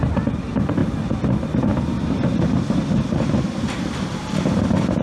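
Aerial fireworks bursting in quick succession: a dense run of sharp bangs and crackles over a steady low rumble.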